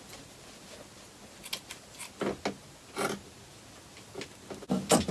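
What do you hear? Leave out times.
Scissors snipping through printed fabric in a few separate cuts, with the fabric rustling as it is handled.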